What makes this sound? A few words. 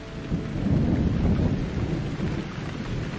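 thunderstorm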